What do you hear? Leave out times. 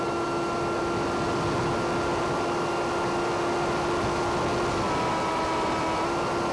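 Electric brushless motor and pusher propeller of a Multiplex FunJet RC plane on a 6S battery, heard from its onboard camera as a steady high whine under a heavy rush of air over the microphone.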